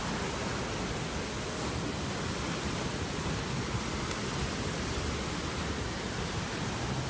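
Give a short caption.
Heavy shorebreak surf breaking and washing up a sand beach: a steady, even rush of churning water.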